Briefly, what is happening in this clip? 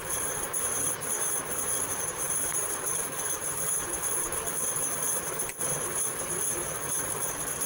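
Steady, high-pitched jingling, like small bells, with a few faint clicks scattered through.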